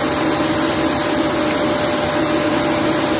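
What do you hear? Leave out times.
TIG welding arc on steel plate with argon shielding gas, a steady hiss with a faint constant tone underneath, as an automatic carriage draws the torch along the joint.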